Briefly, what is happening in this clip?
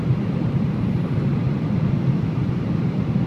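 Shinkansen bullet train heard from inside the passenger cabin, running at about 200 km/h through a tunnel: a steady deep rushing rumble.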